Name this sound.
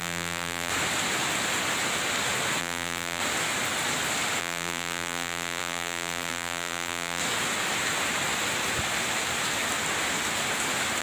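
rain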